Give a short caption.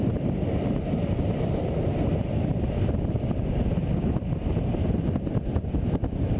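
Loud, steady wind rush buffeting the microphone at downhill longboarding speed, with the rumble of longboard wheels rolling over asphalt.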